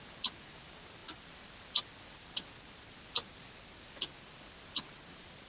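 Computer mouse clicking: about nine short, sharp clicks spaced irregularly, a little under a second apart, against near silence.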